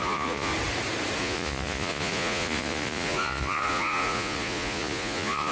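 Short, high animal calls: one at the start, a quick cluster of three or four a little past halfway, and one more near the end, over a steady rushing noise.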